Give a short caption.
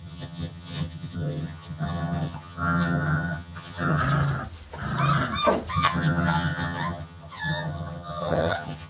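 Five-week-old XL bully puppies play-fighting, with a string of short puppy growls and high, wavering whines and yips in between.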